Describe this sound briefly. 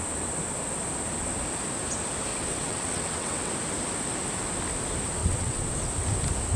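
Insects droning steadily at one high pitch, without a break.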